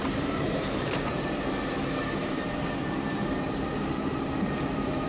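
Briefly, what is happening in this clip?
Conveyor drying oven for screen printing (IR lamps, circulating hot air) running with a steady fan and motor hum, joined by a few light clicks.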